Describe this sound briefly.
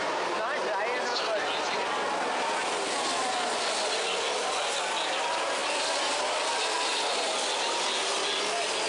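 Formula 1 cars' 1.6-litre V6 turbo-hybrid engines running around the street circuit, heard from the grandstand as a continual overlapping mix of engine notes rising and falling as cars pass and change gear, with voices underneath.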